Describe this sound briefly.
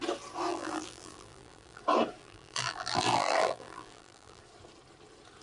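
A utensil stirring and scraping in a cooking pot, in a few short bursts of scraping.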